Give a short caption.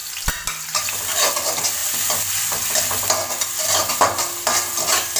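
Chopped onion sizzling in hot oil in a metal wok while a metal spatula stirs it, scraping and tapping against the pan many times.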